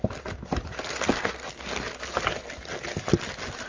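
A cardboard box being handled open and a plastic-wrapped pack of disposable face masks pulled out of it, the plastic crinkling and rustling in irregular crackles.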